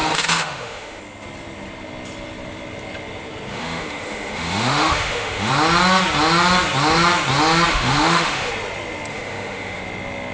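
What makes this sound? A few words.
engine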